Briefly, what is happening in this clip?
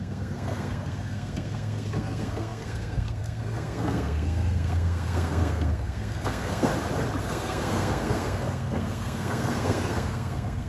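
Low, steady drone of a boat motor on the lake.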